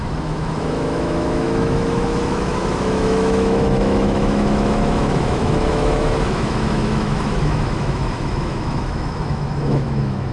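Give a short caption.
Car engine heard from inside the cabin, its revs climbing in pitch several times and dropping back between climbs as the car speeds up and slows again. These are the repeated speed-up-and-brake runs of bedding in new brake pads.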